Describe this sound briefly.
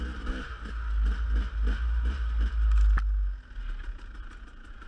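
Dirt bike engine running and revving up and down while riding a trail, under a heavy low rumble, with several sharp knocks and some clatter from the bike.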